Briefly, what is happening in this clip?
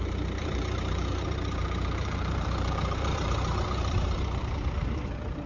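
Dacia Duster driving over soft sand: steady engine and tyre noise.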